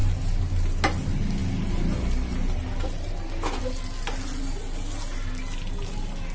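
Spatula stirring rice through a sizzling brinjal masala in a kadai over the flame, with a few sharp knocks of the spatula against the pan, one about half a second in and two around three to four seconds in.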